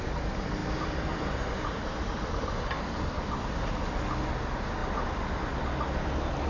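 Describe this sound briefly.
City road traffic heard from a bicycle at a wide intersection: a steady low rumble of passing cars.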